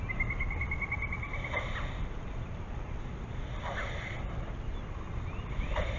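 Low wind rumble on the microphone, with a songbird's rapid, even trill of high notes near the start lasting about a second and a half.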